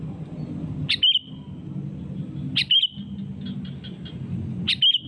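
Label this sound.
bulbul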